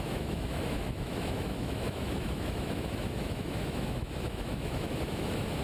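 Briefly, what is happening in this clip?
Steady wind rushing over the microphone of a camera on a moving motorcycle, drowning out the engine and tyres, with a few brief dips.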